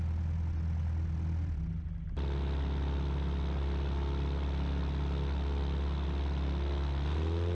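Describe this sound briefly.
Sonex homebuilt light aircraft's propeller engine running at low taxi power, heard close up from the wing.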